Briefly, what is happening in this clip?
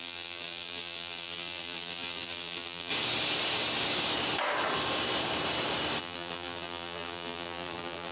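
TIG welding arc on stainless steel.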